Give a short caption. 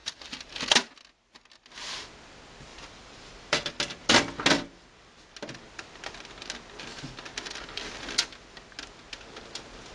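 Clicks, taps and clatter of a desktop computer case being put back together: the plastic front bezel snapped on and the sheet-metal side panel fitted and fastened.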